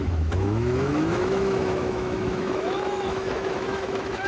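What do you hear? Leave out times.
Turbocharged three-cylinder engine of a Can-Am Maverick X3 XRS side-by-side accelerating hard.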